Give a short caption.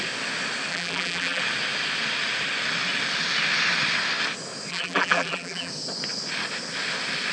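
Handheld gas torch flame hissing steadily.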